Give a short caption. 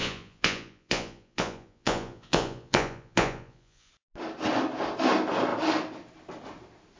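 Hammer driving nails into a plywood board on a wall.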